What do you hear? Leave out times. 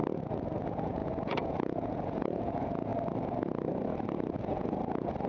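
Dirt bike engine running steadily under way on rough ground, heard from on board the bike, with a few sharp clicks scattered through.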